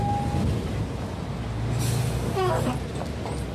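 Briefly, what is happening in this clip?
City bus engine idling at a stop over road rumble.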